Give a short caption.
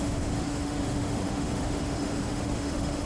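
Friction stir welding machine running steadily while its spinning tool travels along the seam of an aluminium liquid cold plate: an even machine noise with a constant low hum and a thin high whine.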